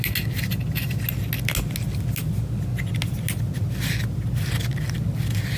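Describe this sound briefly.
Handling of a Zippo lighter's metal insert.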